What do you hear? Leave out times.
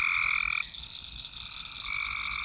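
Chorus of frogs calling.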